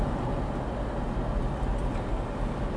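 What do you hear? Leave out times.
Steady road and engine noise heard from inside the cabin of a 1996 Buick Roadmaster Estate wagon cruising, a low, even rumble with no change in pace.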